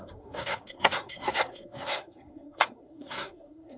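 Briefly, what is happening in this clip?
Kitchen knife slicing and dicing a tomato on a wooden chopping board.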